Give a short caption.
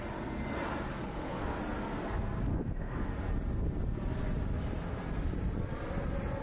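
Airbus A320-family jet airliner flying low overhead on approach with its gear down.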